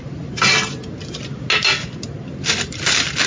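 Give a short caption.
Kitchenware being handled.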